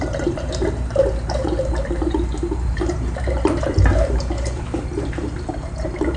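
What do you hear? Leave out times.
Water running out of a water dispenser's rear drain tube and splashing steadily into a glass jug as the tank is drained.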